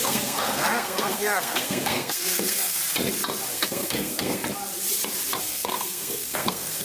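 A long-handled metal ladle stirring and scraping beef and greens in a hot wok, in quick repeated strokes, over steady sizzling from the frying food.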